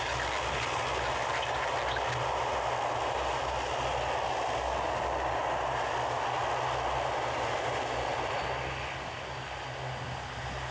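Boeing 777-200ER's jet engines running at low power as the airliner taxis slowly. A steady rushing noise over a low rumble eases off about eight seconds in, and a faint high whine begins to rise near the end.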